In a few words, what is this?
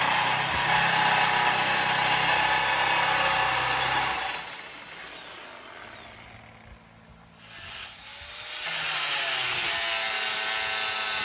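power tools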